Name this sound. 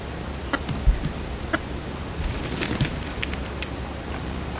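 chickens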